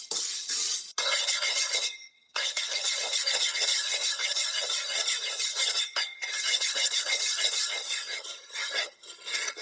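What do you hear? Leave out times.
A metal spatula stirring and scraping screws and iron nails around a stone-finish nonstick frying pan.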